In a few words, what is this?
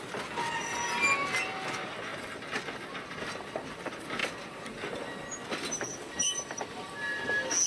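train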